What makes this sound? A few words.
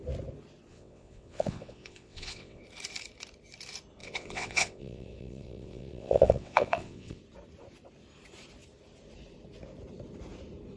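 ear pick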